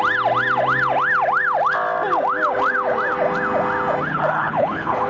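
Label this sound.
siren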